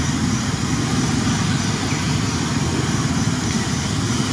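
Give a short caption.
A steady low rumble throughout.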